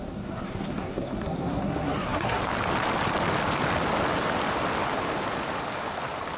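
Sea surf on a rocky beach: a wave breaks with a hissing rush that swells about two seconds in, then slowly washes back and fades.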